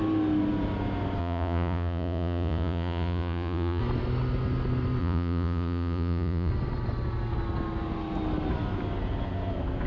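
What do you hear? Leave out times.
Yamaha YXZ 1000R side-by-side's three-cylinder engine running under load on sand. The revs rise and fall repeatedly, with a few sudden drops in pitch.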